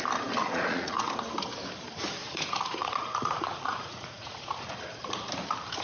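Several Labrador retriever puppies eating dry kibble from a stainless steel bowl: irregular crunching and chewing, with clicks and knocks as the bowl and kibble are nosed about.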